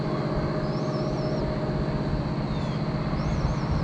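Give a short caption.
Diesel locomotive engine running steadily and slowly growing louder, with birds chirping and a few sharp clicks.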